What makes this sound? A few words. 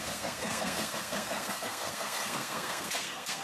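steam train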